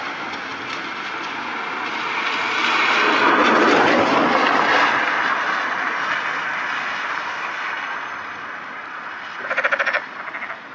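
A black-spotted pond frog gives one short croak about nine and a half seconds in: a rapid rattle of pulses, with a weaker second rattle right after. Before it, a steady rushing hiss swells to a loud peak and fades away again.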